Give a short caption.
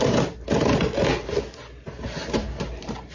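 Cardboard shipping box being opened with a knife.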